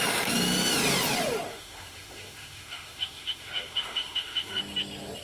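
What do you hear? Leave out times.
Power drill working on the corrugated iron roof sheet.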